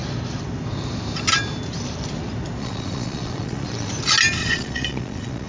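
Two sharp metallic clinks as a metal gas valve and threaded pipe fitting are handled, the second louder with a short ring, then a brief scrape near the end, over a steady low background rumble.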